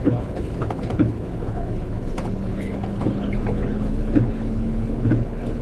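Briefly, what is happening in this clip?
Cab sound of a Scania City Wide bus: a steady low drivetrain hum.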